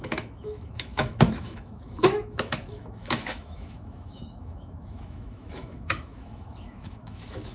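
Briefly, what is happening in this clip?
Small belt grinder running steadily with a Damascus steel knife blade pressed against the belt, throwing sparks.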